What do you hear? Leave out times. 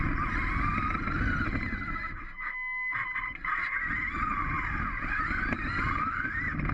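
Small robot's electric drive motors whining, the pitch gliding up and down as it speeds up and slows, over a rumble of its wheels rolling on a hard floor.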